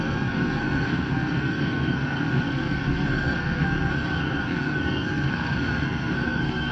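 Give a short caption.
Guitar noise run through a pedalboard of effects.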